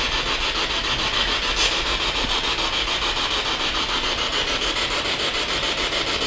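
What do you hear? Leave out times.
Ghost-box radio sweep through a small speaker: a steady hiss of static chopped into rapid, even pulses as the device scans.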